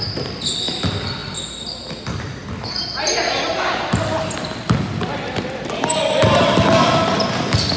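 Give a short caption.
Voices of spectators and players, with a basketball bouncing on the hardwood court, echoing around a large gym.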